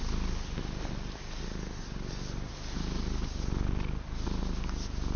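A cat purring close to the microphone, a fine rapid rattle in breaths of about a second each, with faint rustling of hands rubbing cotton socks.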